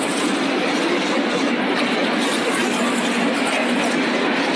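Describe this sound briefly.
Tortilla-chip production line machinery running: a steady, loud mechanical noise with a constant low hum and no breaks.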